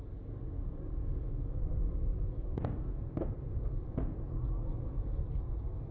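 Fireworks going off: a low rumble of booms, with three sharp cracks about two and a half to four seconds in.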